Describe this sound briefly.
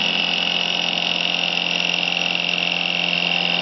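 Double-axis wood turning lathe running and cutting: a steady motor hum and high whine over the noisy shaving of the cutter against the spinning wooden spindle.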